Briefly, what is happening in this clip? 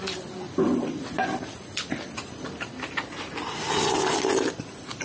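Close-up eating sounds: soft mouth and finger clicks while chewing.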